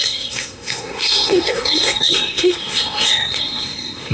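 Birds chirping and calling: many short high chirps and falling notes, one note held for a second or so in the middle. A single sharp knock sounds near the end.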